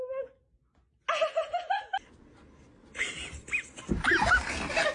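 A dog's drawn-out howl ends abruptly. After a short silence comes another brief wavering cry, and then several people burst out laughing loudly.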